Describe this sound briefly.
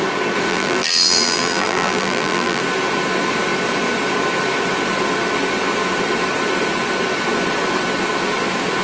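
Hammer blows on a hot cut top tool held on red-hot steel on an anvil, cutting the split between a claw hammer's claws.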